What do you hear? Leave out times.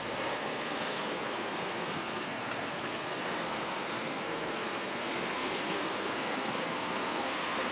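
Heavy storm surf and wind from Hurricane Dorian on the Atlantic shore: a steady rushing noise that swells slightly now and then and never lets up.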